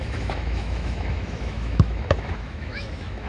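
Football impacts on a training pitch: a sharp smack about one and a half seconds in, a duller thud a moment later, and another smaller knock near the end.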